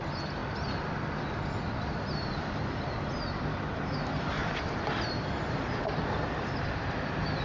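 A small bird chirping outdoors, repeating short high notes about once or twice a second over a steady hiss, with a couple of light clicks partway through.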